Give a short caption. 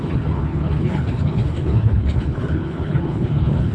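Steady low rumble of road and engine noise heard inside a moving vehicle's cabin while it drives along a highway.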